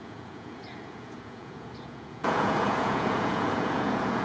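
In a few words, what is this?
vehicle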